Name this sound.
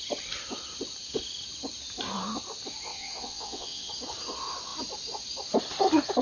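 chicken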